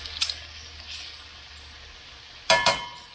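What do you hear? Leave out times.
Battered fish sizzling in hot grease in a cast-iron skillet.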